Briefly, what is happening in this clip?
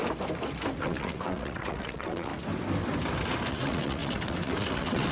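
Stone crushing plant running: a dense, loud clatter of river stone tumbling through the feed hopper and along the conveyors, over the steady noise of the machinery.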